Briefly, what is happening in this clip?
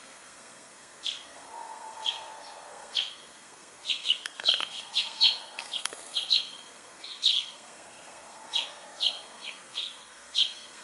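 Small birds chirping throughout in short, high notes that come in irregular clusters. Now and then there is a softer, lower clucking from hens.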